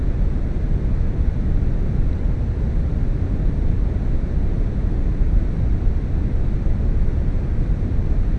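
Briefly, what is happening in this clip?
Steady, loud low rumbling noise with no distinct clicks or knocks.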